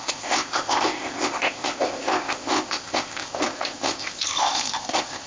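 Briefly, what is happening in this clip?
A person chewing and crunching food close to the microphone, many crisp, irregular bites: eating sauced Korean fried chicken, whose coating crackles between the teeth.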